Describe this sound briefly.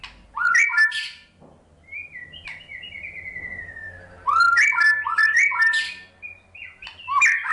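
White-rumped shama (murai batu) singing loudly in short, varied phrases of whistles, trills and chirps with brief pauses between them.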